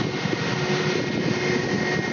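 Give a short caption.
Airbus A320's twin jet engines running at taxi power as the airliner taxis and turns to line up on the runway.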